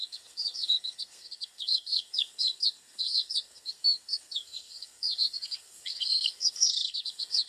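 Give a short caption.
A brood of waterfowl chicks peeping constantly in thin, high, rapid calls that slide downward and overlap.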